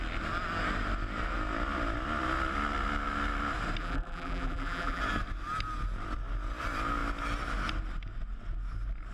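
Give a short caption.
Sport quad's engine running under changing throttle, heard from the rider's helmet with wind rumbling on the microphone.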